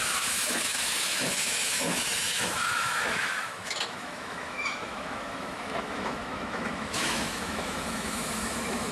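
Gr.625 steam locomotive blowing off steam beside its cylinders in two long loud hisses: the first lasts about three and a half seconds, and the second starts about six and a half seconds in and lasts about two seconds.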